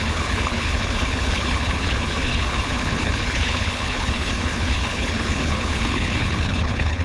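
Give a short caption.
Loud, steady rush of freefall wind over a skydiver's helmet-mounted camera microphone.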